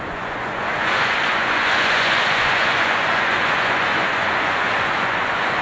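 Heavy rain pouring through the wire-mesh roof of an aviary and splashing down, a steady hiss that grows louder about half a second in.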